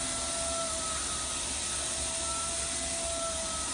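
Air-driven portable flange facing machine running steadily as it cuts serrations into a pipe flange face: a constant hiss with a steady, slightly wavering whine.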